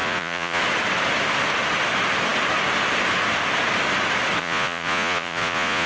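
Rain falling on a corrugated steel carport roof: a steady, even hiss.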